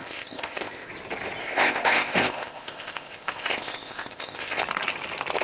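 Irregular clattering, knocks and rattles of a carp-fishing barrow and tackle bags being handled and set down on gravel, loudest just after one and a half seconds in. Footsteps crunch on gravel.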